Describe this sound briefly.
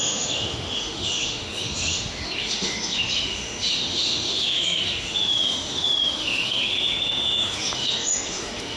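Many small birds chirping and twittering all at once in a continuous, busy chorus, with faint low rustling underneath.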